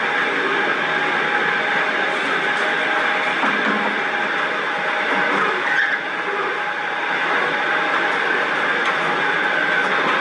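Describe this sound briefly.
Large electric dough mixers running.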